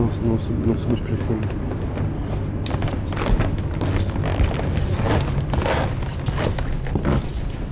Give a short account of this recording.
cardboard being walked on, people talking and moving, snoring sounds from video projection